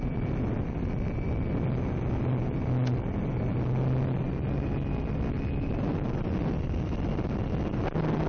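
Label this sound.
RC airplane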